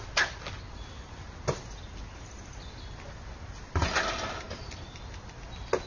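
A basketball striking the hoop, the asphalt court and hands during shooting practice: a handful of sharp knocks, the loudest about four seconds in, trailing off briefly, over a steady low rumble.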